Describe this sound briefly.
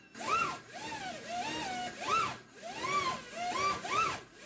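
Brushless drone motor driven by a Flycolor Raptor BL_S Pro 50A ESC on a thrust stand, revved in quick throttle punches. Its whine rises and falls with each punch.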